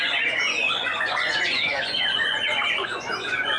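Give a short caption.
White-rumped shamas (murai batu) in contest cages singing without pause: a dense, fast jumble of whistles, chirps and harsh notes from more than one bird at once.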